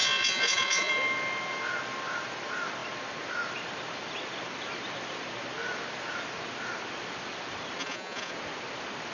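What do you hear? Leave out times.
Several mechanical railroad crossing bells (Safetran and WC Hayes) ringing fast together while the crossing gates lower.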